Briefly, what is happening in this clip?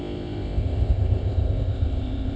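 Honda ST1300's 1261 cc V4 through Staintune aftermarket mufflers under way.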